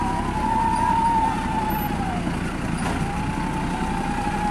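Tractor diesel engine running as the tractor rolls forward on a river ferry's pontoon. Over it a high wavering tone swells up and falls away twice, each swell about two seconds long.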